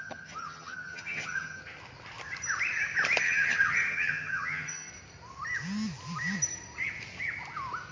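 Birds calling: many short, repeated chirps overlapping at several pitches, with a few sharp clicks and three short low calls about five and a half seconds in.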